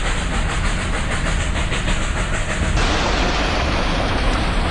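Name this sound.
train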